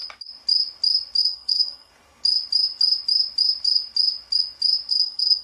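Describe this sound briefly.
A cricket chirping, played back from a video on a computer and re-recorded.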